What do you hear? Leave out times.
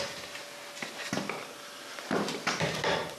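Handling noise of short wooden boards and footsteps on a concrete floor: a scatter of irregular knocks and scuffs.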